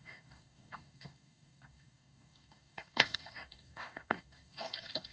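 Stones being shifted by hand: scattered knocks and scrapes, with a sharper knock about three seconds in and another a little after four seconds.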